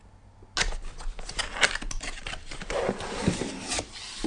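Unboxing handling: a cardboard carton opened and a foam-wrapped unit pulled out of it, a dense run of rustling, scraping and crinkling of cardboard and foam packaging that starts abruptly about a second in.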